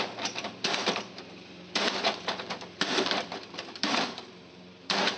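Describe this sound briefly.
A small sledgehammer striking the sheet-metal casing of a space heater: about a dozen irregular clanging blows, some in quick pairs.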